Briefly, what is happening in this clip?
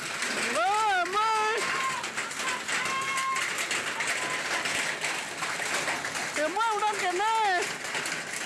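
Hail and rain falling steadily on a concrete yard, a constant hiss. High-pitched voices call out several times over it.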